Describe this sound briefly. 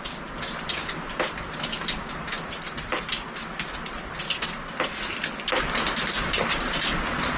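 Wood fire crackling, with irregular sharp pops over a steady hiss.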